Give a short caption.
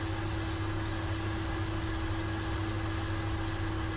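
Heat gun running steadily, its fan motor whining at a constant pitch over a low steady hum, blowing hot air to dry a coat of sodium silicate on a thrown clay pot.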